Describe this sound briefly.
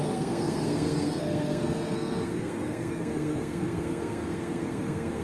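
Heavy construction machinery running steadily: the diesel engines of a crawler crane and piling rig make a continuous drone.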